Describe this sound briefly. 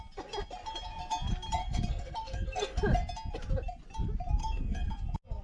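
Livestock bells on a grazing water buffalo herd clanking and ringing irregularly as the animals move and feed, over a low rumble.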